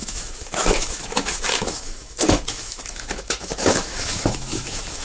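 Cardboard box being opened by hand: the flaps are pulled back and the packaging rustles and crinkles, with several sharp crackles.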